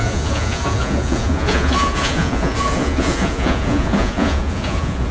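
Tobu 8000-series commuter train running, heard from inside the passenger car: a steady low rumble with a few sharp wheel clacks over rail joints in the middle of the stretch.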